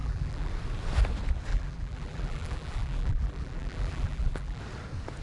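Wind buffeting the microphone: a steady low rumble with a hiss above it, broken by a few faint ticks.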